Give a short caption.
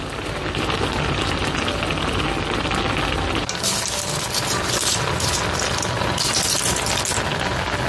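Pot of saury kimchi stew boiling on the stove: a steady bubbling and crackling sizzle.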